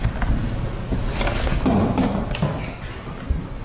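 People in a courtroom gallery settling onto wooden benches: scattered knocks, bumps and shuffling, busiest around the middle and dying down near the end.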